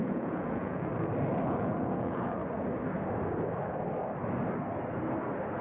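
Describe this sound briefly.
Twin-engine F-14 Tomcat jet fighter flying a tight banking turn, its engines making a steady, dense jet noise with no break.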